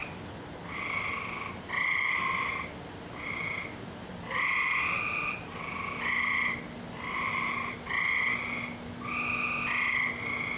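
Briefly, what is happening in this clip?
A chorus of frogs croaking: short calls from several frogs overlapping in a steady run, one after another all through, over a faint steady high hum.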